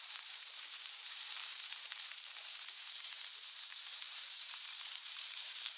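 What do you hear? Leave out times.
Slices of meat searing on a hot metal griddle plate over a fire: a loud, steady sizzle with fine spitting crackles throughout.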